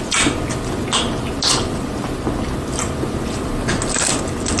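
Close-miked eating sounds: chewing with wet lip smacks and mouth clicks, coming irregularly about once or twice a second.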